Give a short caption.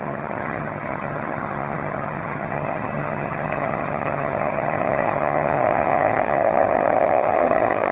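Stainless-steel double-deck electric suburban train approaching and running past close by.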